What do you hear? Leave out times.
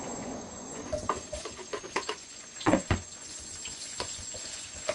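Sliced onions frying in hot oil in a wok and being stirred with a slotted spatula: clicks and knocks as the onions go in and the spatula hits the pan.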